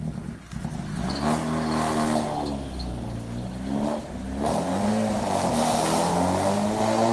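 Mitsubishi Galant Sigma's Sirius four-cylinder engine revving as the car pulls away: the pitch climbs, drops back once partway, then climbs again and holds high.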